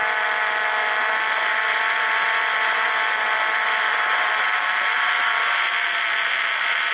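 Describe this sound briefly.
Quadcopter drone's electric motors and propellers whining steadily in flight, heard up close from a camera mounted on the drone itself.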